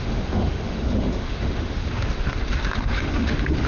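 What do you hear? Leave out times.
Heavy rain falling steadily over a low rumble.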